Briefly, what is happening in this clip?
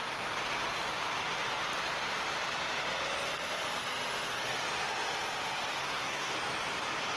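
Steady city street traffic noise, vehicles and trucks running.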